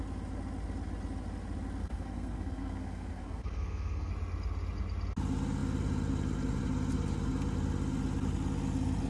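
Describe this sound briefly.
Engine of a Norwood LumberPro HD36 portable bandsaw mill running steadily, its level and pitch changing abruptly several times.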